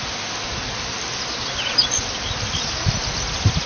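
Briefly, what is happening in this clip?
Open-air grassland ambience: irregular low rumbles of wind on the microphone.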